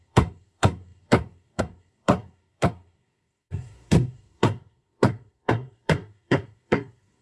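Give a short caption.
Hammer driving nails into the wooden boards of a small pigeon house.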